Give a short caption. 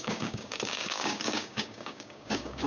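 Craft knife slitting the packing tape on a cardboard shipping box, with plastic crinkling and cardboard scraping.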